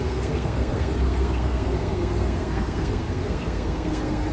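Interior drive noise of a moving New Flyer Xcelsior XN35 bus: its Cummins Westport L9N natural-gas engine and the road make a steady low rumble, with a faint hum above it.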